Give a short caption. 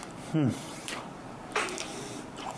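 Crisp sourdough toast being bitten and chewed close by, heard as scattered small crunches and clicks, with light clinks of hands and bread on a plate.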